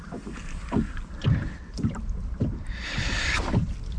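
Irregular low knocks and thuds of gear being handled and shifted about in a small fishing boat, with a short rustle about three seconds in.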